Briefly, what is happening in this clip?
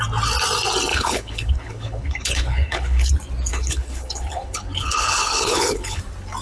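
Eating sounds at a table: scattered clicks and taps of chopsticks and spoons against plastic food containers, with chewing.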